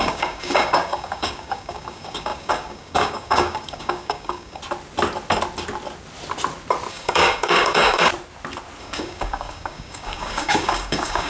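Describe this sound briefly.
Paint roller being dipped and worked in a plastic bucket of liquid waterproofing membrane: scattered knocks and clinks of its metal frame against the bucket.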